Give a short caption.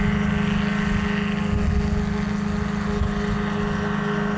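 Ultralight tow plane's engine at low power.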